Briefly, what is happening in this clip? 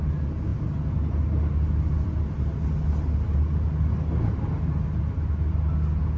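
Steady low rumble of a diesel commuter train running along the line, heard from inside the carriage.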